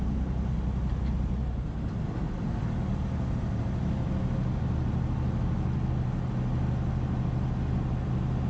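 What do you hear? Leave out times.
Tractor-trailer's diesel engine and road noise while driving at a steady speed.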